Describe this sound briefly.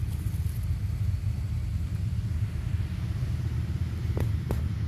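Steady low rumble of outdoor background noise.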